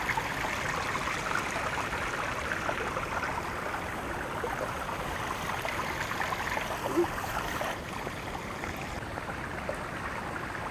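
Water running along a narrow, moss-lined stone channel, a steady trickling rush; it grows a little quieter about seven and a half seconds in.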